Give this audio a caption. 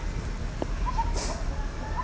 Soundscapes > Nature
Chim Chiều 2026.01.16 14:35 - Birds Afternoon
Birds afternoon. Record use iPhone 7 Plus smart phone 2026.01.16 14:35
afternoon, bird, nature